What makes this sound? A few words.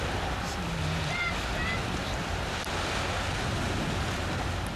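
wind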